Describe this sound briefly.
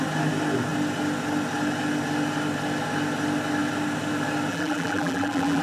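Tormach 8L CNC lathe running a slow finishing pass on an aluminium part.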